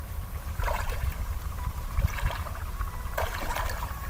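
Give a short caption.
Bare feet wading and sloshing through shallow muddy pond water in short, irregular splashes.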